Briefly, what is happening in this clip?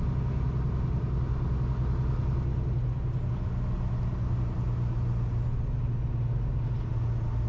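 Semi truck's diesel engine running with a steady low drone and road noise.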